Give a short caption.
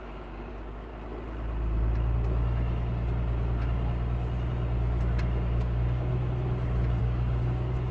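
Truck engine running inside the cab as it drives slowly over a rough track, a steady low drone with light knocks and rattles from the bumpy ride.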